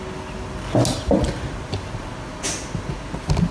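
Handling noise from hands working a ball of yarn and a crochet hook on a hard surface: a few separate soft taps and rustles.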